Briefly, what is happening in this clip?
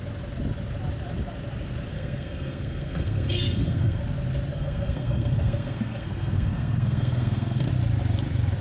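Road traffic in a slow queue: car engines running in a steady low rumble as vehicles creep past.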